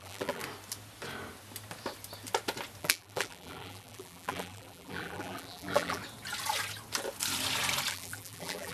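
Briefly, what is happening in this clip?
Water splashing and sloshing as hands wash cut catfish pieces in a plastic basin, with scattered clicks and knocks.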